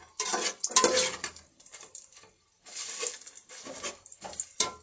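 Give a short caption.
Kitchen pots and utensils clattering and scraping, with splashes of water, coming in bursts with short pauses between them.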